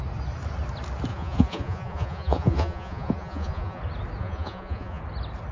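Footsteps and a few sharp knocks and clicks on the tee about one and a half to three and a half seconds in, as the golfer walks up to the ball, over a low steady outdoor rumble.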